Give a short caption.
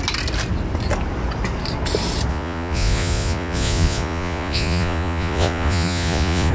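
Aerosol spray can of clear coat hissing as it is sprayed.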